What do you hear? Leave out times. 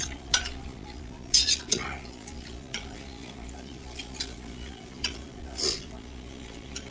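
Metal spoon clinking and scraping against a small stainless steel bowl while food is scooped up, a scattered run of light clicks over a steady low hum.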